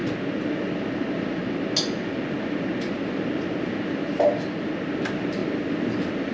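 Steady low rumble of background noise, with a faint click about one and a half seconds in and a louder short knock about four seconds in.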